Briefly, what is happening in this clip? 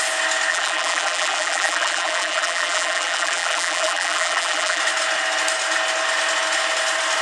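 A small benchtop wood lathe runs with a steady motor whine while a sandpaper strip rubs against the spinning fly-rod grip, a continuous dry sanding hiss over the hum.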